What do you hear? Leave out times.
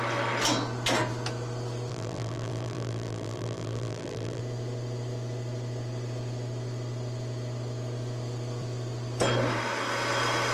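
Metal lathe running steadily with a constant hum while turning a billet aluminum part.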